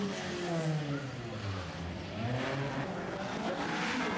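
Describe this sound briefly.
Rally car engines at full throttle.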